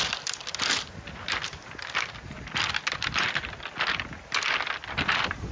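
Footsteps crunching on a pebble beach: rounded stones clattering and grinding underfoot at a walking pace.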